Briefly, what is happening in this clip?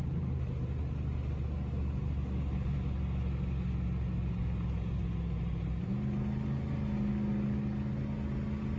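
1998 Jeep Grand Cherokee 5.9 Limited's 5.9-litre V8, exhaust cutout closed, heard from inside the cabin while cruising on the highway.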